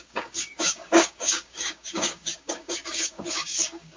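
Felt-tip marker writing on a white board: a quick run of short, scratchy strokes as words are written out.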